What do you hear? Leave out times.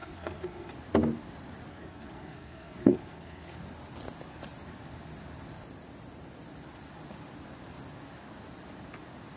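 A steady, high-pitched insect drone, like crickets or cicadas.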